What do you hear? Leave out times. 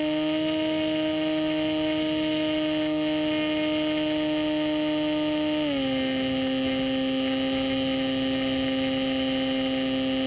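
Motor and propeller of a radio-controlled model plane whining at a steady pitch, heard from the onboard camera over a hiss of rushing air.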